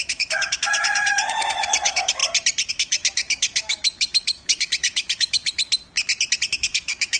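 Lovebird singing a long, fast, unbroken chatter of short high chirps, pausing for an instant twice near the middle. About half a second in, a lower, smoother pitched sound runs beneath the chatter for some two seconds.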